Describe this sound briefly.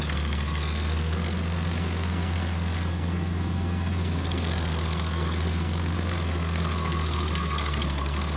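Rayco RG50 stump grinder running under load, its cutter wheel grinding into a pine stump, a rough chipping noise over the steady engine note.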